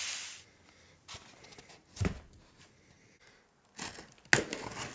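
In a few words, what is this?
knife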